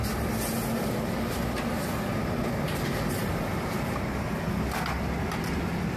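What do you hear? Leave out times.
Steady rushing roar of a high-pressure gas burner under a soup pot, with a few sharp clinks of a metal ladle against the pot.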